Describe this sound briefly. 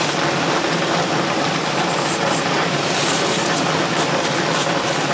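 Dry corn husk rustling and crackling faintly now and then as it is folded shut around a tamale, over a steady low hum.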